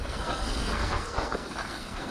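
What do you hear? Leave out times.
Mountain bike ridden fast down a dirt trail: tyres rolling and skittering over packed dirt and loose stones, with the bike rattling and clicking over the bumps.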